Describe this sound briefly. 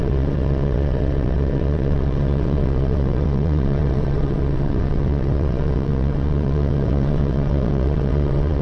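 Agusta AW119 helicopter's Pratt & Whitney PT6B-37A turboshaft and main rotor running steadily on the ground at flight rotor speed, heard from the cockpit with the doors open: a low, even drone with the rapid beat of the rotor blades.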